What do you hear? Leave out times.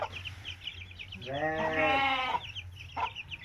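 Month-old Aseel chicks peeping constantly, with short clucks from the Aseel hen among them.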